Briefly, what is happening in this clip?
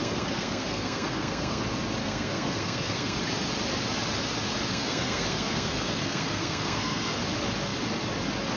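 Plasser & Theurer PM 1000 URM track rehabilitation machine running: a steady, even hiss of sand and gravel pouring from its conveyors over the drone of its machinery, with a faint wavering high tone.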